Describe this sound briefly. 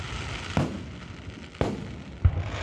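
Aerial fireworks going off.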